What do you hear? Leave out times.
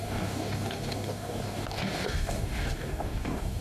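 Wind and water around a fishing boat.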